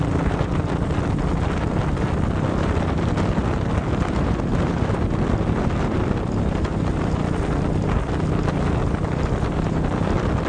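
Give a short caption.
ATV engine running as the quad rides along a rough trail, with dense trail and wind noise.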